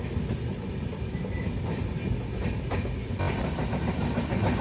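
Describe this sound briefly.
Passenger train running on the rails.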